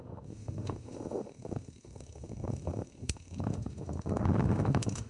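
Bicycle rolling along an asphalt path: a low rushing noise from the tyres and passing air that swells and fades, with a few sharp clicks from the bike.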